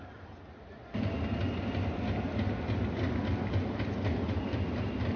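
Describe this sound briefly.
Japanese baseball outfield cheering section.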